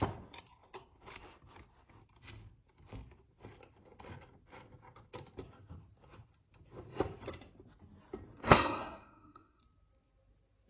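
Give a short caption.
Small metal parts clinking and rattling: steel chainring bolts and an Allen key on an aluminium crankset being worked by hand.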